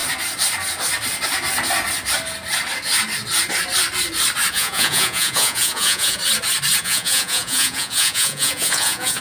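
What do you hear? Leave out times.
Abrasive paper scrubbed by hand against the front brake rotor and hub of a Toyota Hilux, cleaning the metal.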